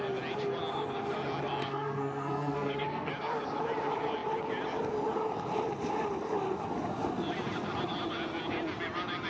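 Turbine engine of an Unlimited hydroplane running at speed on the water, a steady whine that wavers slightly in pitch.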